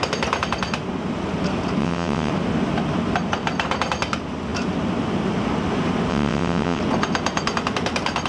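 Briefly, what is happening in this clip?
Hydraulic breaker hammer on a Caterpillar 324E excavator pounding a rock wall in several bursts of rapid, evenly spaced blows. The excavator's diesel engine runs steadily underneath.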